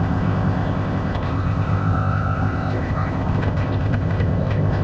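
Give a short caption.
Subaru Impreza R4 rally car's turbocharged flat-four engine running loud inside the cabin, holding a fairly steady pitch with small steps rather than big revs, over road and drivetrain noise.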